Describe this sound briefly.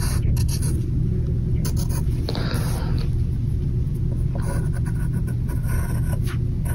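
Pencil drawing curves on paper: faint scratching strokes that come and go, over a low steady room hum.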